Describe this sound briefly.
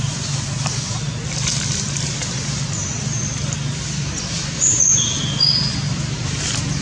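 Outdoor ambience: a steady low hum.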